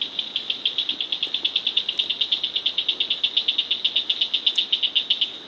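An insect calling in a high, rapid pulsing trill of about ten pulses a second, which stops shortly before the end, over a steady high drone of other insects singing.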